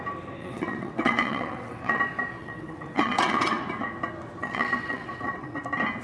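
Steel weight plates on a loaded barbell clanking during heavy barbell hip thrust reps. Three sharp metallic knocks, about a second in, a little past three seconds and near the end, each followed by a ringing tone that hangs on between them.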